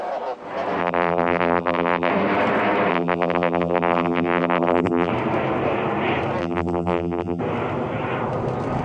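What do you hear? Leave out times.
Jet aircraft flying past.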